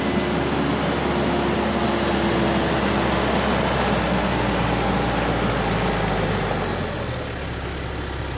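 Diesel engine of a TYM T574 tractor running steadily as the tractor pulls up, then shut off about eight seconds in, the sound dying away. A single sharp click follows near the end.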